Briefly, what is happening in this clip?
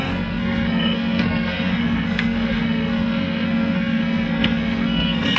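Engine of a railway track-laying machine running steadily.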